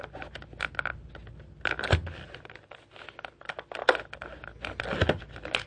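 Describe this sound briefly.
Clear plastic action-figure packaging crinkling as hands work the figure out of its plastic sleeve and twist ties, with irregular sharp crackles and clicks.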